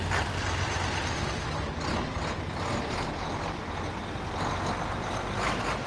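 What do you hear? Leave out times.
Heavy tractors and a pickup truck passing slowly one after another, their engines running with a steady low rumble.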